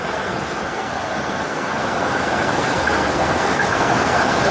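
Heavy rain and strong wind in a severe storm: a dense, steady rushing hiss that grows slightly louder.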